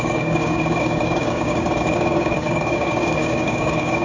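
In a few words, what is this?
milling machine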